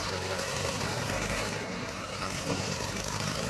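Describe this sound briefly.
Diesel engines of two Mahindra tractors running steadily in deep mud.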